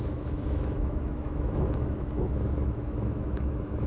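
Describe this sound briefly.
Electric passenger train running, heard from inside the carriage.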